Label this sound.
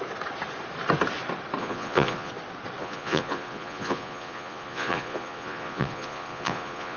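brake light switch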